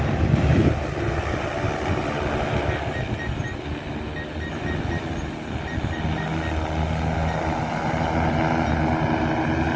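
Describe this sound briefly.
Large multirotor agricultural spraying drone in flight.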